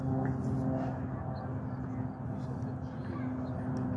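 Steady low hum of an idling vehicle engine, holding one even pitch throughout.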